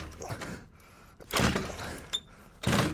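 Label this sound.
engine kickstarter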